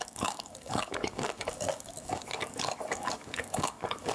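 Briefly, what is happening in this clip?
Close-miked chewing of popping-candy chocolates: wet chewing with a dense, rapid stream of small crunching and crackling clicks.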